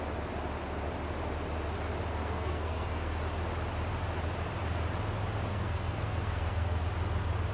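A GE ES44AC diesel locomotive leading a freight train as it approaches, a steady rushing noise under a low engine drone that grows gradually louder.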